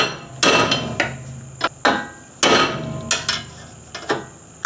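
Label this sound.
hammer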